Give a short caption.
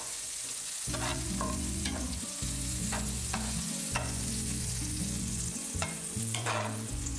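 Sliced shallots sizzling in hot oil in a nonstick wok, with a metal spatula scraping and tapping the pan again and again as they are stirred and fried until fragrant.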